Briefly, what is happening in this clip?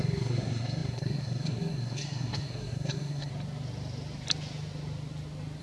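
A motor vehicle's engine, a low steady drone that fades gradually. A few short high chirps sound over it.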